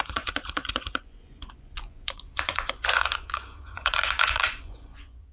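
Typing on a GK61 60% mechanical keyboard fitted with lubed Gateron Optical Red linear switches: a run of keystrokes with two fast flurries, about three seconds in and, loudest, about four seconds in. The sound cuts off just before the end.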